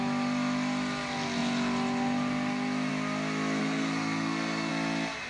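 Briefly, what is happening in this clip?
Chevrolet Corvette C7's V8 through a Capristo aftermarket exhaust, held at steady high revs during a burnout with the rear tyres spinning.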